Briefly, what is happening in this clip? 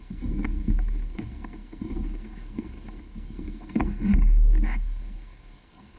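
Knocks and bumps on a plastic fishing kayak's hull and fittings as the angler moves around fighting a fish, over a low rumble.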